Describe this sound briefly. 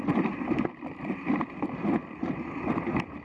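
Mountain bike rolling fast over a rocky, wet trail: a steady rumble of tyres on stones and rushing air, with frequent clicks and rattles from the bike jolting over rocks.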